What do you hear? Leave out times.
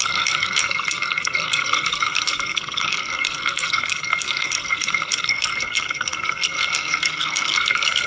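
Bar spoon stirring ice in a cut-glass mixing glass to chill a cocktail: a continuous rattle and clinking of ice against the glass, with a steady ringing tone from the glass.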